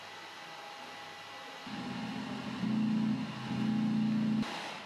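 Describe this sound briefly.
Vacuum-cleaner blower motors running, with air rushing steadily through plastic hoses and tubes.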